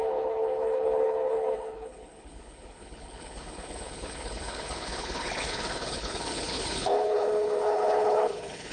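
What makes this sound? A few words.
steam train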